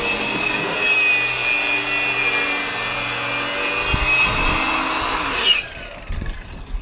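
Handheld circular saw cutting a white WPC (wood-plastic composite) board: a loud, steady high whine for about six and a half seconds, then winding down as the blade spins to a stop.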